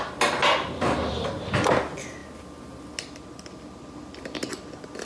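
A small metal can of tomato paste and a metal spoon being handled: a few sharp clicks and scrapes in the first two seconds, then faint light ticks as the spoon is worked into the can.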